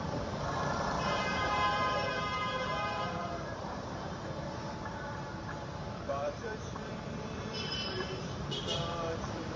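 City traffic passing on a wet road, with steady tyre and engine noise. A vehicle horn sounds for about two seconds near the start.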